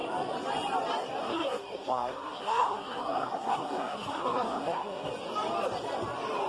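Background chatter: several people talking at once, no single voice clear, in a large echoing room.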